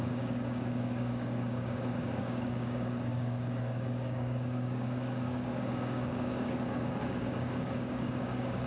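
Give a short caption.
Extra aerobatic plane's six-cylinder Lycoming AEIO-580 engine and propeller running at a steady drone in flight, heard from inside the cockpit together with rushing air.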